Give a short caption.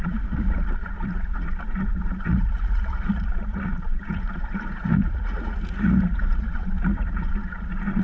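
Sabot sailing dinghy under way in a 10–15 knot breeze: wind buffeting the camera microphone in uneven gusts, with water rushing and splashing along the hull.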